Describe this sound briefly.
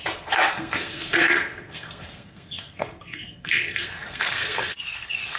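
Plastic knocks as a gallon water jug and a plastic poultry waterer are handled, with water pouring into the waterer.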